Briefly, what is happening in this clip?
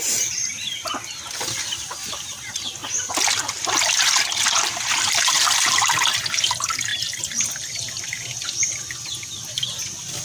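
Pot of pork sinigang broth simmering and bubbling over a crackling wood fire, with scattered pops and clicks. There are bursts of rustling as handfuls of leafy greens are pressed down into the pot.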